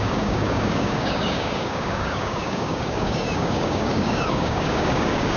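Sea waves washing on a beach: a steady surf hiss, with a few faint, short, high bird chirps over it.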